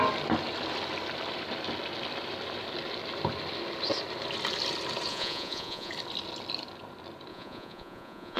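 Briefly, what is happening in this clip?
Chicken drumsticks sizzling in a stainless steel pot, with a wooden spoon stirring and knocking against the pot.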